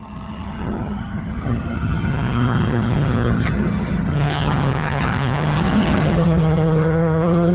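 Citroën C3 R5 rally car's turbocharged four-cylinder engine, fading in as the car comes into a tight bend. The revs drop and waver through the corner, with a rush of tyre-scrub noise about halfway, then the engine pulls away, holding high revs.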